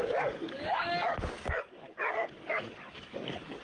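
Dogs barking and yipping in short, quick calls, with one long high whine about a second in, followed by two sharp clicks.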